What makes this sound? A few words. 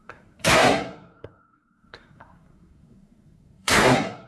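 handgun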